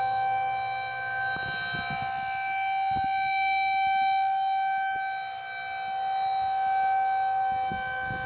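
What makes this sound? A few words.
tornado siren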